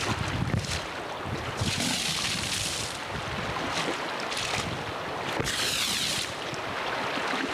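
Shallow river water rushing steadily, with wind buffeting the microphone. Twice, about one and a half seconds in and again about five and a half seconds in, a can-full of water splashes over a car's body with a hissing spray.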